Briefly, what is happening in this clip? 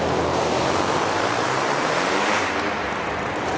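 Go-kart powered by a 1975 Hercules W2000 single-rotor Wankel motorcycle engine, running hard through a custom exhaust with an aluminium silencer, its revs rising and falling as it drives. The sound echoes around a large empty warehouse.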